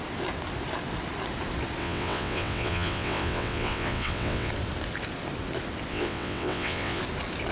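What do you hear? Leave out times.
Close-miked chewing of crunchy golden apple snail salad: wet mouth sounds with scattered sharp crunches and clicks.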